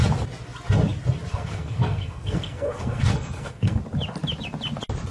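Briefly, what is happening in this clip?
Ducklings peeping: short, high, falling chirps in quick runs of three or four, with dull low thumps between them.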